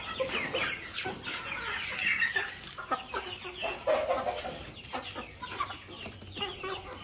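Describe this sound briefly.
A flock of young Aseel chickens clucking and peeping, many calls overlapping, as food is brought to them at feeding time.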